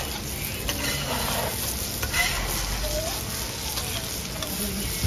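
Hot oil sizzling steadily in a large pot as a batch of curly fries deep-fries, with a few light clinks as a wire-mesh skimmer scoops the fries out.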